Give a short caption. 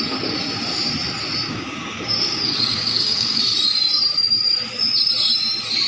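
Electric commuter train moving slowly through the station with a rumble, its steel wheels squealing on the rails.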